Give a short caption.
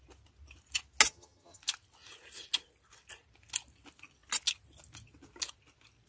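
A person eating kimchi stew with pork and aged kimchi: close chewing and crunching, with irregular sharp clicks throughout.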